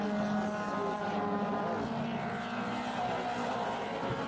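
Several mini stock race cars running at racing speed, their engines overlapping, with pitches rising and falling as they go through the turns.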